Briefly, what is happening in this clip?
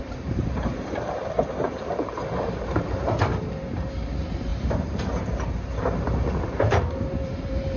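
Komatsu PC200 crawler excavator at work in mud: its diesel engine running steadily under load.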